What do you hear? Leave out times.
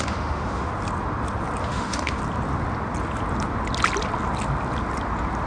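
River water lapping at the shore in irregular small splashes and clicks, a few sharper ones standing out, over a steady low rumble of traffic crossing the bridge.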